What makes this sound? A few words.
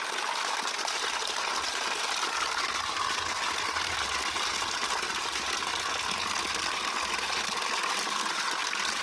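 water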